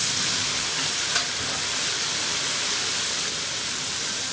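Ground beef simmering in its liquid in a stainless steel wok, a steady sizzling hiss.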